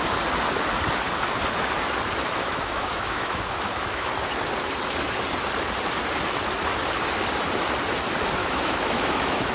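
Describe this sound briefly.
Floodwater rushing and splashing around a Jeep as it wades slowly through deep water: a steady wash of water noise with a low rumble under it.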